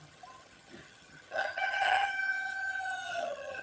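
A rooster crowing once: one long call that begins about one and a half seconds in, holds a steady pitch, then drops away at the end.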